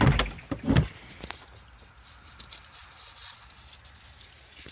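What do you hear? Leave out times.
Dogs scrambling and playing on gravel.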